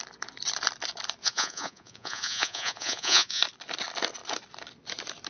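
Foil wrapper of a 2015 Upper Deck Football card pack being torn open and crinkled by hand. It makes a dense run of crackling and crinkling, loudest just after the start and again about three seconds in.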